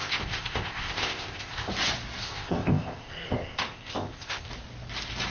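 Scattered light knocks and rustles of newspaper and objects being handled on a table, with a short paper rustle about one and a half seconds in.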